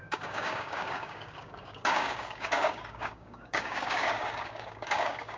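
A heap of shells clattering and sliding as a long blade is dragged and pushed across it to level the pile. There are four scraping, rattling bursts, each starting sharply and fading over about a second.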